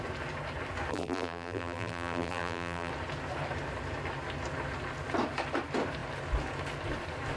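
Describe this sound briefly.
Steady low hiss of a gas burner flame under a pot simmering beneath a foil drop lid.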